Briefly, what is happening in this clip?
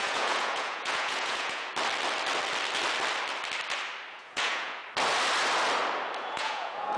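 A long string of red firecrackers burning down, a dense, continuous crackle of rapid bangs.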